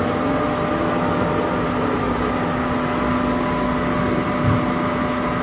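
Zeiss Contura G2 coordinate measuring machine running: a steady hum with several steady tones over a hiss, and a brief low thump about four and a half seconds in.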